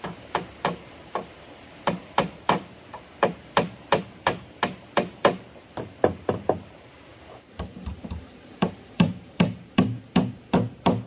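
Hammer driving nails into wooden planks: sharp blows about three a second, with a short break partway through, stopping near the end.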